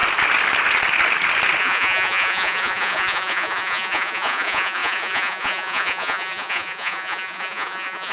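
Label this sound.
applause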